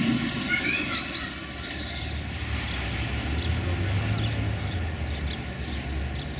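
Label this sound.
birds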